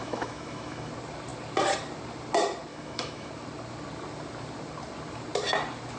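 Metal ladle clinking and scraping against a pot while cooked beans are scooped out, several sharp knocks with two in quick succession about five and a half seconds in.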